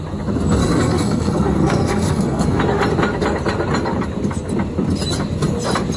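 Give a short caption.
Caterpillar 323 excavator's diesel engine running steadily.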